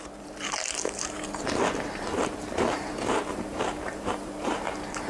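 A stacked potato crisp (Pringles Flame Spicy BBQ) is bitten with one sharp snap about half a second in, then chewed in a run of crunches at about two a second.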